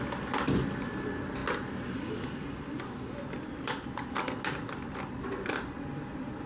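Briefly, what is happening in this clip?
Makeup containers and applicators being handled.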